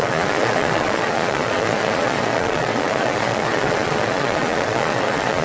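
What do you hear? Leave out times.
Heavy rain pouring down steadily, a dense even hiss that does not let up.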